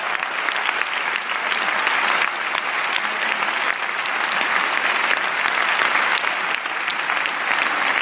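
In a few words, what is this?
audience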